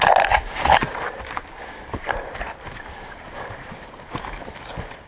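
Footsteps of a handler and a tracking dog on loose, stony ground through scrub: scattered knocks and clicks of stones and twigs, with two loud brushy scrapes about half a second and half a second in.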